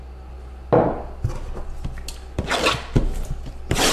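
A sudden knock on the tabletop about a second in, then rubbing, scraping and small taps as hands handle a cardboard trading-card box.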